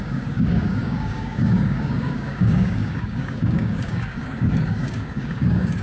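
Marching-band bass drum beating a steady slow-march time, deep thumps about once a second, over a low outdoor rumble.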